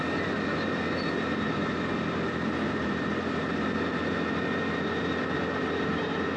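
Side-by-side UTV engine running at a steady, unchanging speed while under way.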